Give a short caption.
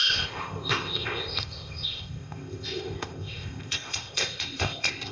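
Indian ringneck parakeet vocalising.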